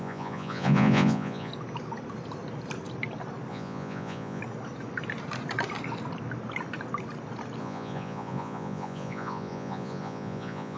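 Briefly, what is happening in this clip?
Raccoons dabbling and paddling in the water of a wooden half-barrel fountain: faint small splashes, trickles and clicks throughout.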